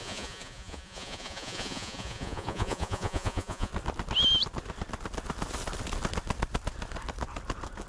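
Hen ring-necked pheasant beating its wings in rapid flurries as it is grabbed and held by hand, a fast flutter that runs from about two seconds in almost to the end. A single short high chirp cuts in about four seconds in.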